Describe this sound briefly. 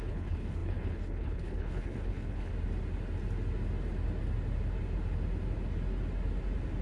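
Steady low rumble of a car driving along an open road, heard from inside the cabin: tyre and engine noise.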